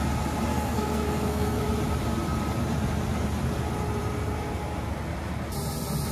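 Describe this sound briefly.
Hofmann H26 road-marking machine running steadily with a low engine hum while it lays a thermoplastic line.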